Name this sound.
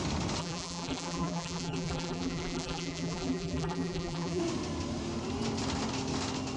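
bus engine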